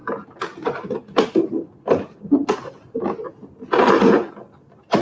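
A foil-covered cardboard box being closed and handled: a string of light knocks, scrapes and rustles, with a longer rustle about three and a half seconds in.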